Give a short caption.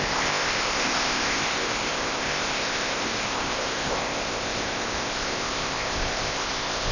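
Steady rushing water of a small rocky creek.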